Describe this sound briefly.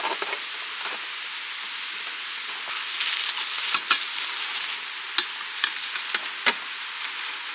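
Small metal camping gear handled by hand: a folding brass lantern and a folding stainless steel stove clicking and clinking as they are folded and set up. A steady hiss carries on underneath.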